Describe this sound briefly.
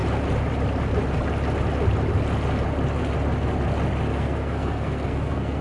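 Steady wash of sea water with a low, even hum underneath.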